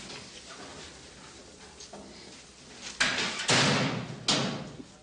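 A few loud bangs with a hallway echo, about two and a half to four and a half seconds in, after a stretch of low room noise.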